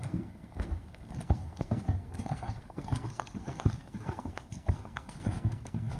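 A horse loping, a slow canter, on soft sand arena footing. Its three-beat hoofbeats thud over and over.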